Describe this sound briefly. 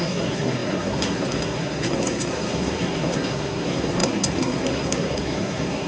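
Small scattered clicks and ticks of a plastic loom hook and rubber loom bands against a clear plastic Monster Tail loom as bands are looped over its pegs.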